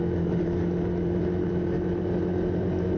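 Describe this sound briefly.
Motorcycle engine running steadily while riding at road speed, heard from on board.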